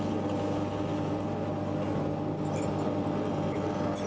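Steady low hum of kitchen machinery, with a few faint light clicks near the end.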